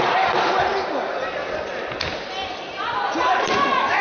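Sharp impacts from a kickboxing bout, gloved punches and kicks landing, a few times across the span, with the loudest one near the end. Shouting voices run under them.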